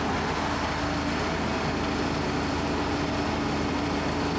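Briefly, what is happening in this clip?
A parked truck engine idling with a steady hum.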